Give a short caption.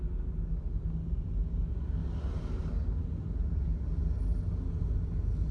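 Steady low rumble of a car driving, heard from inside the cabin.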